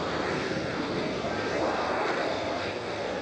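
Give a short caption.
The twin model jet turbines of a large Su-30MK RC jet spool up.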